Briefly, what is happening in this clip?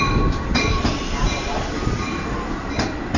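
Metra bilevel commuter cars rolling past close by, with a steady low rumble of wheels on rail.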